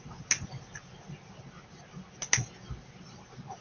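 Computer mouse clicks in near silence: one click about half a second in and a quick double click about two and a half seconds in.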